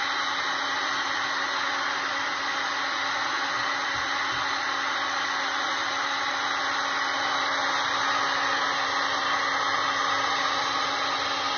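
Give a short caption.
Handheld hair dryer blowing on freshly painted stones to dry the wet paint.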